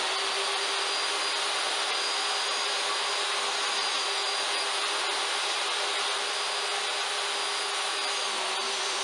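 Portable table saw running at speed, its motor giving a steady whine over an even hiss.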